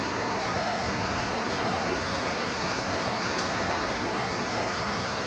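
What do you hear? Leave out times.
Steady, even rushing noise with no pitch or rhythm, holding level throughout.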